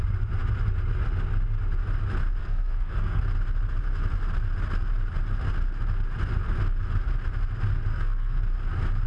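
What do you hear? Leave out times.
Audi A3 driving along at a steady speed: constant low wind rumble and tyre noise on asphalt, picked up by a camera mounted on the outside of the car beside the front wheel.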